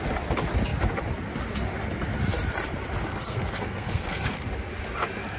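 T-handle hand auger being twisted into the ground, its blade scraping and crunching through soil in an uneven, continuous grind.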